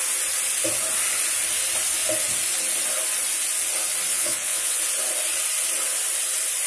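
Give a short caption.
Boiled snake gourd pieces and onions frying in oil in a nonstick pan: a steady sizzle as their water cooks off, with the occasional scrape and tap of a spatula stirring them.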